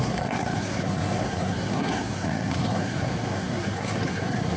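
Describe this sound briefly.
A mother cat purring steadily while giving birth.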